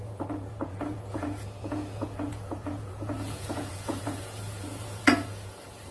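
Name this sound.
stirring spoon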